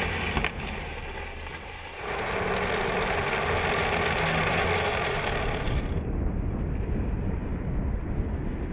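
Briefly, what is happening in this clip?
A car driving on a test track, heard as steady tyre, road and wind noise with some engine rumble.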